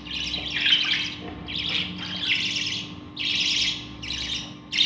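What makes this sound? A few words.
budgerigar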